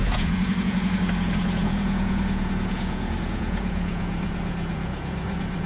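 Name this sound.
truck engine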